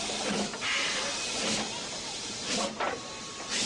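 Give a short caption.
British Railways Standard Class 9F 2-10-0 steam locomotive No. 92220 Evening Star with a steady hiss of escaping steam.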